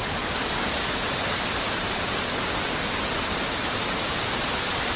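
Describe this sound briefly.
Shallow creek water rushing steadily over rocks in a riffle.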